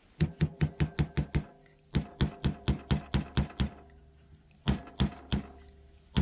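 Small screwdriver being tapped and jabbed into the sealed seam of a plastic plug-in transformer casing: runs of sharp knocks, about five a second, with short pauses between runs, each knock ringing briefly in the hollow case. The seal does not give.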